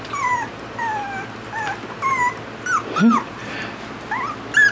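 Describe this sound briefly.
Miniature American Eskimo puppies whimpering.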